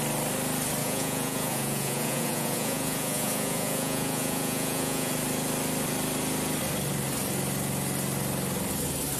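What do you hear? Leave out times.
Simplicity Regent lawn tractor's 12 hp Craftsman engine running steadily, its note shifting down and back up a few times as the drive is engaged and the tractor fails to move forward. Smoke is coming from the drive, which the owner first takes for a loose belt and later traces to the parking brake locking the drivetrain.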